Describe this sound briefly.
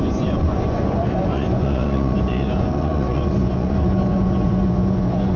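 Cabin sound of a 2003 New Flyer DE40LF diesel-electric hybrid bus (Cummins ISB six-cylinder diesel with Allison EP40 hybrid drive) running at road speed: a steady drivetrain hum over road and tyre noise.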